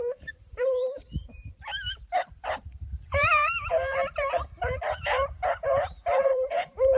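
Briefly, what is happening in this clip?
Pack of beagles baying on a scent trail. First come a few separate drawn-out bawls.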